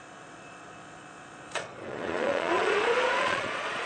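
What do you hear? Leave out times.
Fairchild J44 turbojet on a first start attempt. A few clicks and a low electric hum come first.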